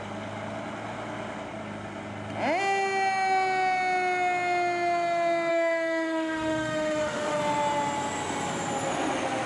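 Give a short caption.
Mechanical siren on a 2017 Pierce Velocity tower ladder fire truck, running on an emergency response.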